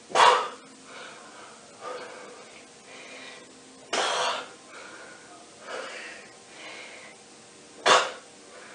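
A man breathing hard with exertion during decline push-ups: three loud, sharp exhales about four seconds apart, with softer breaths between.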